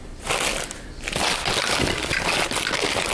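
Hands rummaging through a wooden cabinet: a couple of sharp clicks at the start, then steady rustling and clattering of objects being shifted about from about half a second in.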